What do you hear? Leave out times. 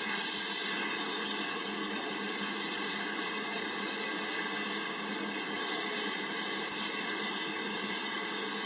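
Hornby OO gauge model steam locomotive running on its track, a steady whirring hiss of the electric motor and gears with the wheels rolling, swelling and easing a little.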